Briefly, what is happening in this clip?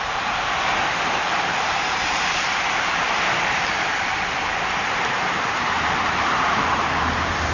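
A passing road-race bunch and its following cars on a wet road.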